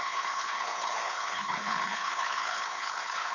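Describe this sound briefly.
Cheap electric hand mixer whisking egg whites toward stiff peaks: a steady small-motor whine with a whirring hiss.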